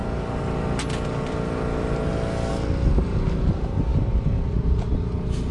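Gas-station air compressor running with a steady hum of several tones while its hose chuck is held on a dirt bike's rear tire valve, inflating the tire; the hum fades about two and a half seconds in, with a short click about half a second in.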